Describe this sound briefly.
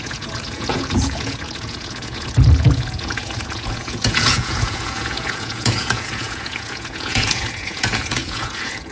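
Apple cider vinegar pouring from a bottle into a pot of simmering liver and sauce, a steady liquid hiss.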